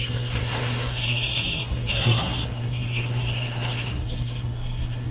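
A small bird singing a string of short, fast trills, one after another, with a chirping note at the start, over a steady low hum. A single soft thump about one and a half seconds in, as the chair cushions are handled.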